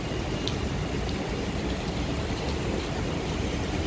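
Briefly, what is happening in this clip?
Steady rain falling on paving: an even hiss with a low rumble beneath it and a few scattered drop ticks.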